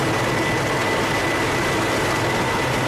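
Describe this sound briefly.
Large truck-mounted rotary snow blower working, its engine and impeller running steadily as it throws snow. The sound is a dense, even noise with a constant high whine.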